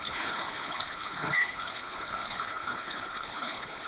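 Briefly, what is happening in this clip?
Floured Dungeness crab pieces frying in a pot of hot oil.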